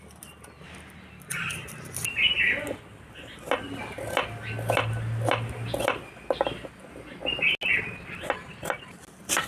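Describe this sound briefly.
Kitchen knife slicing garlic and red onion on a wooden cutting board.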